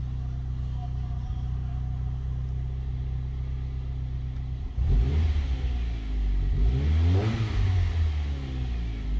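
Chevrolet Cobalt SS's four-cylinder engine idling steadily, then revved from about halfway through, the revs climbing and falling twice.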